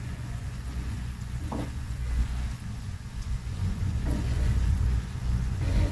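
Rice grains sizzling as they toast in butter in a pan, stirred with a wooden spoon, with a click about one and a half seconds in. Grated tomato is poured onto the hot rice in the second half, where the sizzling grows a little louder.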